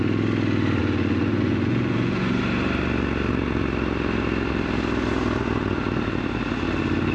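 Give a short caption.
Triumph Scrambler 1200 XC's 1200 cc parallel-twin engine running while riding, heard raw from the bike. Its note rises and falls in steps several times as the throttle opens and closes and the gears change.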